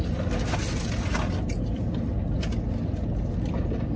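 Steady low hum of a car's cabin with the engine idling, with a few faint small clicks and smacks of people eating and sipping inside the car.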